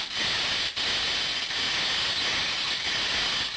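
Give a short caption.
Electric chain hoist running steadily as it lifts a roughly 200 kg refrigeration compressor.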